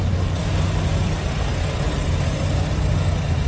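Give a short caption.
Heavy diesel earthmoving machinery (dump trucks and a bulldozer) running with a steady low engine rumble.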